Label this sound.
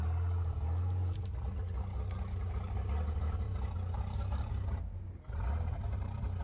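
car engine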